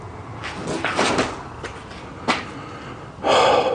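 A man breathing hard and gasping, with heavy breaths about a second in and a louder one near the end, and a single sharp click in between.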